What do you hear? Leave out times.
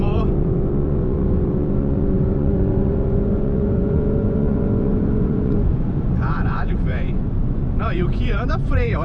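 Porsche Panamera Turbo S E-Hybrid's twin-turbo V8 at full throttle, heard inside the cabin.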